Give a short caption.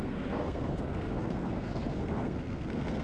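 Wind buffeting the microphone of a camera on a moving mountain bike: a steady, loud low rumble with faint crackle from the tyres on the trail.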